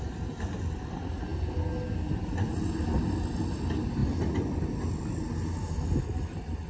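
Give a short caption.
A Cat 323GC excavator's diesel engine runs steadily under load.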